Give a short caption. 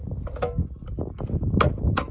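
A stone hammering a knife blade through the top of a steel food tin to cut it open.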